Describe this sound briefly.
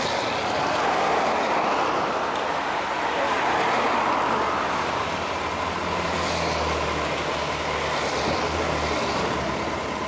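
Race convoy vehicles, motorcycles and cars, passing one after another on a wet road: engine noise and tyre hiss swell and fade several times over a steady low engine hum.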